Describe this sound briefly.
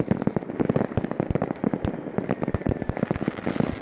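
Many consumer fireworks going off at once.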